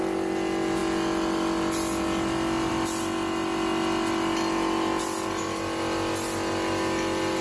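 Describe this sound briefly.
Automatic aluminium-cap crimping machine running.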